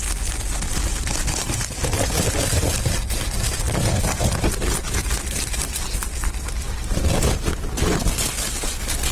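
A rabbit chewing dried leaves and hay close to a microphone: a steady run of rapid dry crunching and crackling, with leaves rustling as they are pulled into its mouth.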